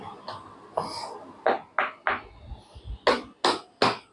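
Fabric straps and packaging of an action-camera chest mount being handled: a run of short, sharp rasps, three and then four, a few tenths of a second apart.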